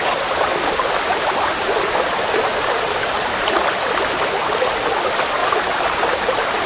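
Steady rush of water from a fast-flowing stream running over rocks.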